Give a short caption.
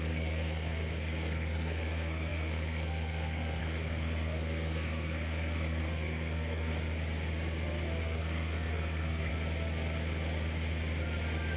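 Cessna 172's piston engine and propeller droning steadily at constant power, heard from inside the cockpit.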